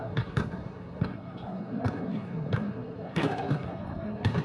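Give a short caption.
Basketballs bouncing on a hard outdoor court, many sharp separate thuds through the whole stretch.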